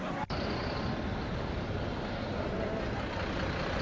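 Steady outdoor street din, mostly traffic noise with faint voices in it, broken by a brief drop-out about half a second in.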